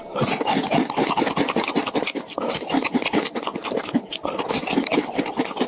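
Popcorn being scooped up: a dense, continuous crackling rustle of kernels rubbing and tumbling against each other and the container.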